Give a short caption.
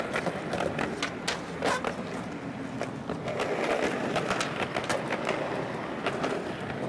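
Skateboard wheels rolling on a concrete sidewalk, broken by many sharp clacks of the board popping and landing tricks.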